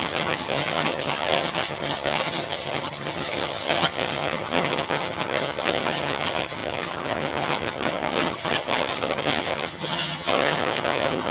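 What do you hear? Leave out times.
Wind buffeting the microphone of a bike-mounted camera during a road-bike ride at about 22–24 mph.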